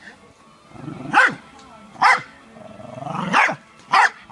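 Small Jack Russell-type terrier barking: five short, sharp barks in irregular succession.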